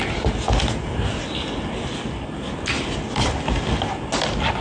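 Chopsticks clicking and scraping against a paper cup of instant ramen as noodles are picked out. Several sharp, irregular clicks.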